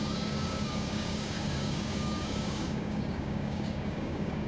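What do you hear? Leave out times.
Cummins ISL9 diesel engine of a 2012 NABI 40-SFW transit bus running at a steady speed.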